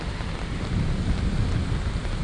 Taomi Ln., Puli Township, Taiwan - Thunderstorm
Walking in a small alley, Thunderstorm, The sound of water streams